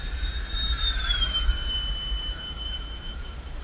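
ParkZone Habu electric ducted-fan jet flying past, its high fan whine dropping in pitch about one and a half seconds in as it goes by. Low wind buffeting on the microphone throughout.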